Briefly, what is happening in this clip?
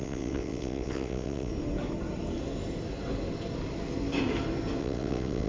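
Steady low rumbling background noise.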